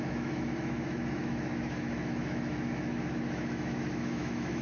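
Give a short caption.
GO Transit MP40PH-3C locomotive's EMD 16-710 two-stroke V16 diesel running steadily at close range: a loud, constant engine drone with a low pulsing beat.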